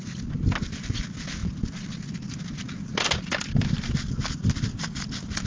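Scattered knocks and clicks from a metal stepladder as a man steps up onto it, the two sharpest about three seconds in, over a low steady background rumble.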